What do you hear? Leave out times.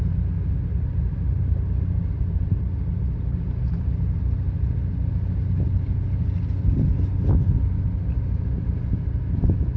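A ship's engine running steadily, a low even drone.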